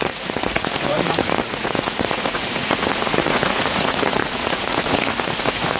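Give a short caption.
Steady rain falling, with many sharp drop hits close by.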